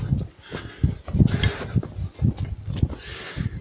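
A man breathing hard through his mouth while hiking up a steep mountain path, with two hissing breaths about one and a half seconds in and near the end. Irregular low thuds of footsteps on the stony ground run underneath.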